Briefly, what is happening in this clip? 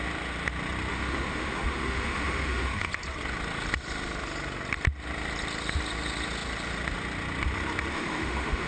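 Go-kart engine heard close from an onboard camera, its revs rising and falling over and over as the kart brakes and accelerates through the corners, over a heavy low rumble.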